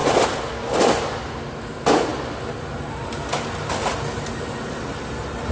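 A series of short, sharp knocks and clacks, about six at irregular intervals, over a faint steady hum; the loudest come a little after a half and one and a half seconds in.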